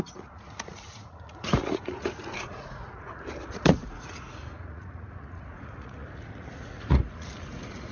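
A car's steady low running and road noise, with several sharp clicks and knocks on top: a cluster about one and a half seconds in, the loudest knock about three and a half seconds in, and another near the end.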